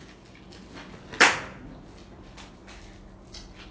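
A single sharp snap or knock about one and a half seconds in, with a short fading tail, among a few lighter clicks and taps of handling.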